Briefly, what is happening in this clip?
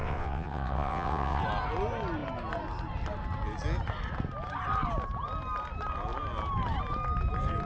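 Many voices from players and sideline spectators shouting and calling out across an open rugby pitch, overlapping one another.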